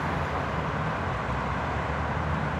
E 42nd St, New York, NY, USA - FDR Drive
Sound of traffic from Franklin D. Roosevelt East River Drive commonly known as the FDR Drive.
Also in the background sounds from the basketball park.
United States, 1 April 2022